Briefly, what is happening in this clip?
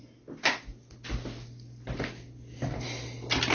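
Footsteps and the knocks and rattles of a closet door being handled and opened, a string of short irregular thumps, over a steady low hum.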